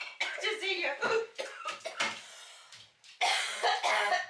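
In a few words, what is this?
voices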